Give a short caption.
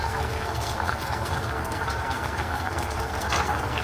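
Chicken curry simmering in a stainless steel saucepan on an induction hob, a steady bubbling with a low hum under it, as the broth cooks down.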